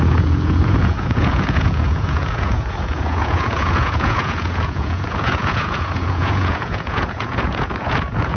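Wind rushing over the microphone of a rider on a moving motorcycle at road speed, with the bike's engine humming low underneath.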